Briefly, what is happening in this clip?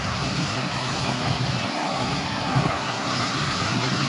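Steady, even drone of a John Deere combine harvesting soybeans while it unloads into a tractor-pulled grain cart, the machines running at an unchanging pace, with a rushing noise over it.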